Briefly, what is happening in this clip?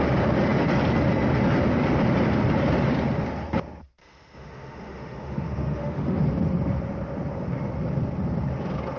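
Train running on the rails, a steady loud rumble with faint whining tones.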